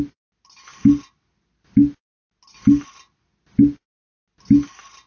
GIRARD Melissa 2020 2021 battement
I created a sound that looks like a heartbeat.
Step by step :
- recording of the sound of the air exhaust from a bottle
- I added a silence to create a regular repetition effect
- Not on purpose I recording the last sound of the bottle, it repeated the same
- sound but muffled, it was interesting so I keep it
- I added the sound of the unfolding store and I speed it up
rhythm, percussion, tempo, heartbeats, loop, drum, grinding, beatting, beat